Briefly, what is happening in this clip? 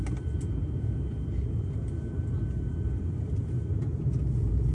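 Cabin noise of an ATR 72-600 taxiing, its Pratt & Whitney PW127 turboprops running: a steady low rumble.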